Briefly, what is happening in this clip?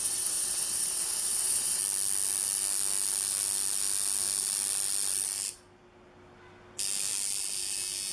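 Tattoo machine buzzing steadily while outlining a tattoo in black ink, a high electric whine over a low hum.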